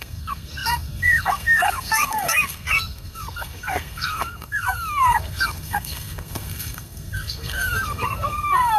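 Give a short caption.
Puppies whimpering and whining.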